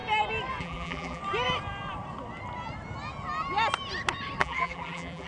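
Indistinct voices and shouts of sideline spectators and players across an open field, with a few sharp knocks about three and a half seconds in.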